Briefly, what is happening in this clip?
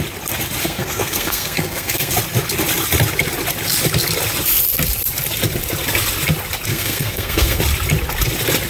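Water and wet laundry sloshing and splashing inside a stainless-steel hand-operated washing machine as its lever agitator is worked back and forth.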